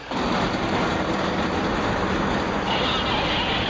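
Engine of a wheeled armoured personnel carrier running steadily at close range, a dense low rumble, with a higher hiss joining about three seconds in.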